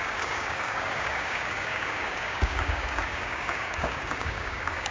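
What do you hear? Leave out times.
Table tennis ball ticking off the paddles and table in a short rally.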